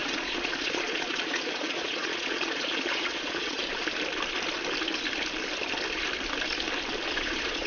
Largo do Dr. José Frederico Laranjo, Castelo de Vide, Portugal - Public Fountain
Stream from ta public fountain, water sounds, birds. Recorded with a AT4025 into a SD mixpre6
14 June 2019